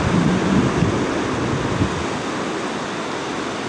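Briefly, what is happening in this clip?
Ocean surf washing onto a beach.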